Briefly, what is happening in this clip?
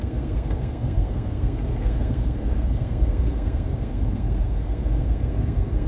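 Car driving along the road: a steady low rumble of engine and tyres, with a few faint clicks.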